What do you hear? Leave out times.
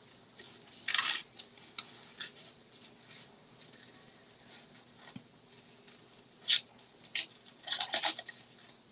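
Small scissors fussy-cutting paper.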